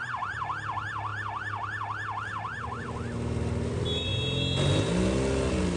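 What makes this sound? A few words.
siren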